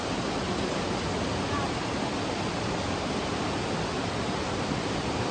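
Steady rush of water over the rocks of a mountain stream.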